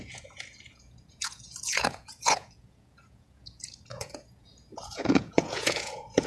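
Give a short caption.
Mouthfuls of refrozen powdery ice being crunched and chewed, in runs of rapid crunches with short pauses between them.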